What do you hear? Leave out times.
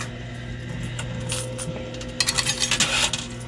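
Quarters clinking in a coin pusher machine.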